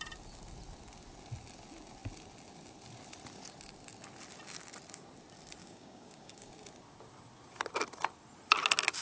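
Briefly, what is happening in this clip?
Scattered light clinks and taps, some with a brief ringing note, like small hard objects being handled.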